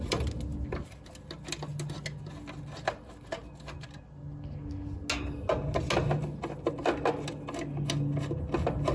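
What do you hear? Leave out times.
Irregular sharp clicks and metallic clatter of hand tools working on parts in an air-conditioning condenser, with a low hum that comes and goes behind them.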